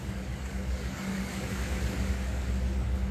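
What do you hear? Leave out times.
Wind rumbling on the microphone over sea swell washing against the rocks, with the engine of a small fishing boat running past across the water.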